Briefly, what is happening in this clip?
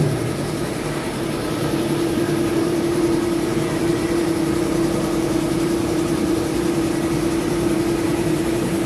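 A 2 HP V-type twin-cylinder, belt-driven air compressor running with a continuous mechanical hum and a couple of brief clicks.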